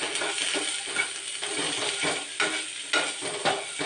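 Chopped vegetables frying in oil in a non-stick wok, sizzling as a spatula stirs and turns them. Several sharp scrapes and taps of the spatula against the pan come in the second half.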